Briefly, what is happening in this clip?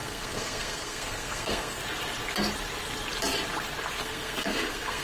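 A puri deep-frying in hot ghee in an iron karahi.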